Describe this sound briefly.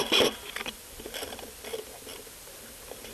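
Dry leaves and grass crunching and scraping as the gun and its mounted camera move through leaf litter on the ground.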